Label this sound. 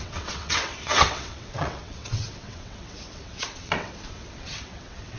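paper handling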